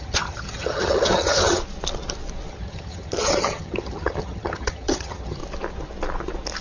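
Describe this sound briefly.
Crunching and chewing of sauce-glazed fried chicken as it is bitten from the bone, many small crunches throughout.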